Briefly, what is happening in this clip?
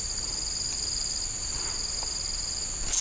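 Insects droning in several steady high-pitched tones.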